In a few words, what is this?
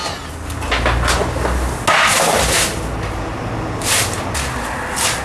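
multi-tool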